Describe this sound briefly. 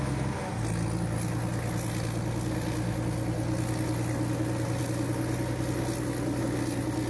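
Heavy diesel engine of a Caterpillar D8 bulldozer running steadily while the dozer pushes dirt and brush.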